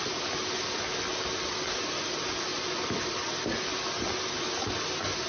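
Steady sizzling hiss of beef steak frying in a pan, with a few soft knife taps on a cutting board as onion is chopped.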